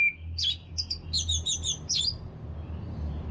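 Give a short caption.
Orange-headed thrush singing.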